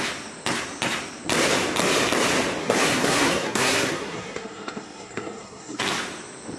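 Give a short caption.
Flaming Dragon 500 g fireworks cake firing shot after shot.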